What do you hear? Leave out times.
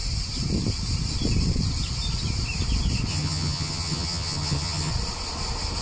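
Cicadas buzzing steadily in summer heat, with a train approaching from the distance.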